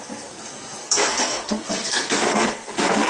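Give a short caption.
Dishes, pots and cutlery clattering at a kitchen sink during washing-up, over the steady hiss of a running tap.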